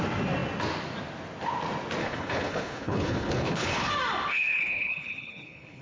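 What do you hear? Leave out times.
Inline roller hockey play: a run of thuds and knocks from sticks and puck striking the boards.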